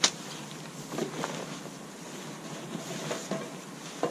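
Camping gear being handled on a groundsheet: a sharp tap just after the start, then a few soft rustles of fabric and stuff sacks, over steady outdoor background noise.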